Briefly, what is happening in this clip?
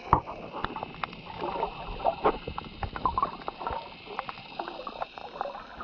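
Muffled water swishing and bubbling around a submerged camera.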